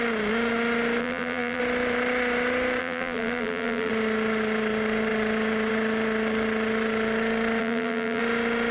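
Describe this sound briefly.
HPI Baja 5B SS 1/5-scale RC buggy's two-stroke petrol engine running steadily under throttle, heard from a camera on the car.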